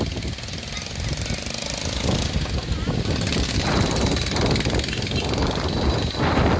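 Strong storm wind buffeting the phone's microphone in loud, uneven gusts, with a heavy low rumble throughout.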